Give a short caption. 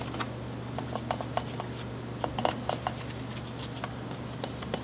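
Small detailing brush scrubbing a soapy wheel around the brake caliper: a soft bristle scratching with scattered light clicks and taps.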